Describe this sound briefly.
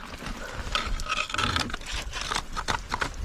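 Ice axe picks and crampon points striking and scraping on waterfall ice during a climb: irregular sharp knocks with scraping between them.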